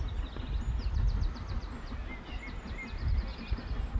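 Songbirds singing in quick high trills, twice, over a low, uneven rumble.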